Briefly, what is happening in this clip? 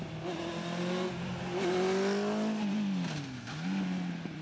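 A small sports car's engine revving up and down again and again as it weaves through a cone slalom.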